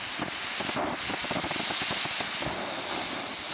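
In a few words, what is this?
firework fountain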